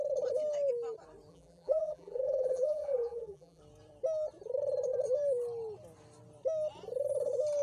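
Caged collared dove (puter) cooing. Four phrases come about every two and a half seconds, each a short note followed by a longer coo that falls away at the end.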